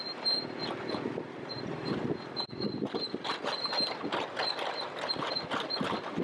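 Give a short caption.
ATV ride over a rough dirt road: the quad's engine runs under a constant irregular clatter of knocks and rattles as the vehicle jolts over the bumps.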